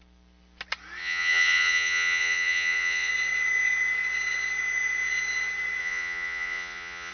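Seekone 600 W heat gun switched on with a click about a second in, its fan spinning up with a short rising whine and then blowing steadily as it heats shrink tubing over a crimped battery-cable lug. It gets quieter near the end.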